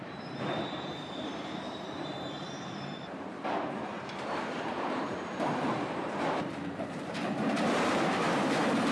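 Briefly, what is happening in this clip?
A high-reach excavator's hydraulic demolition shear biting into and tearing a building's steel frame: metal screeching and grinding.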